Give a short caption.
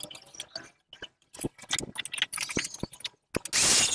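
Light metallic clicks and clinks of tools and parts being handled.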